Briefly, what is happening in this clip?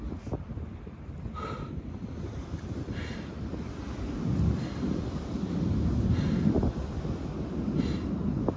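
Wind buffeting the microphone, a low rumble that swells and fades in gusts.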